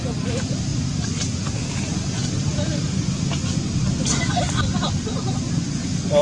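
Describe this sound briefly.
Steady low outdoor rumble, like distant traffic or wind.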